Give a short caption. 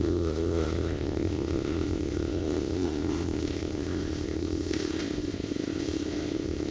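Kawasaki KLX 140L's single-cylinder four-stroke engine running hard on a dirt trail, its revs rising and falling over and over as the throttle is worked.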